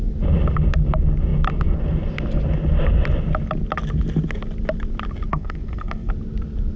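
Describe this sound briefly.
Wind and rain on the microphone while walking over a wet, stony foreshore: a steady low rumble with many irregular sharp ticks, and a faint steady hum under it.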